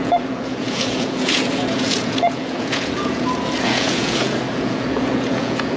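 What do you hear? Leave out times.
Self-checkout barcode scanner beeping as groceries are scanned.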